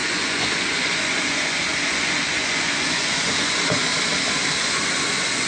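Steady background hiss of room noise, with one faint short knock about four seconds in.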